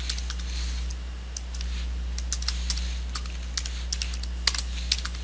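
Computer keyboard keys tapped in short, irregular runs: a password being typed. Faint, over a steady low electrical hum.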